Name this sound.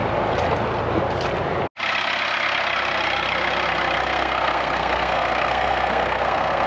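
tractor engine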